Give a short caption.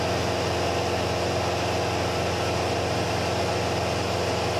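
Aircraft cabin noise on approach to landing: a steady engine drone with a hum of several steady tones.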